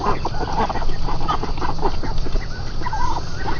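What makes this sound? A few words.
duck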